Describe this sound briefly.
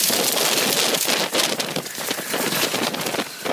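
Heavy rain and wind striking a vehicle, heard from inside the cabin.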